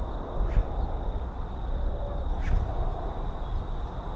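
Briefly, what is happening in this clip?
Steady outdoor background noise, strongest at the low end.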